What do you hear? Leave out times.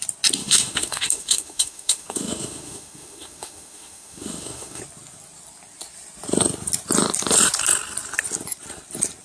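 Newborn Don Sphynx kittens suckling at their mother's teats.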